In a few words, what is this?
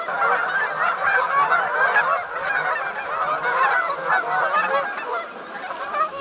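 goose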